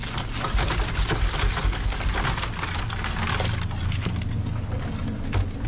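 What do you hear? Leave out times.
Seawater pouring and dripping off a freshly hauled wire-mesh crab pot onto the boat deck, with scattered knocks and rattles as the pot is handled over a plastic basket. A steady low hum runs underneath.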